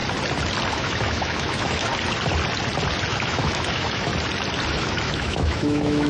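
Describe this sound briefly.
Water pouring steadily from three wall spouts into a stone trough, a faint, even splashing.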